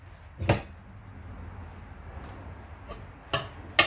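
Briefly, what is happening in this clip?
Metal tire-mounting tools clanking: a steel mounting lever bar and tire spoon knocking against a manual tire changer and the wheel rim as a motorcycle tire is levered onto the rim.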